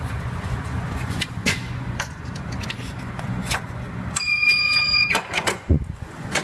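Key-card lock on a motel room door beeping once, just under a second long, as it reads the card, then clicks and a low thump from the latch and lever handle as the door is opened. Before the beep there is a low rumble with scattered handling clicks.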